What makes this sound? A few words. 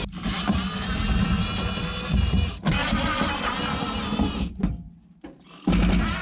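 electric motor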